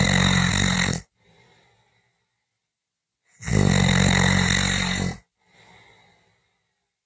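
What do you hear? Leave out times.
Snoring.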